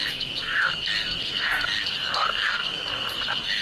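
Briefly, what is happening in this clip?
A dense chorus of animal calls.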